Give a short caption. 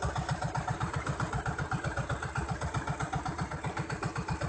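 Small outrigger fishing boat's engine running steadily with an even, fast chugging beat.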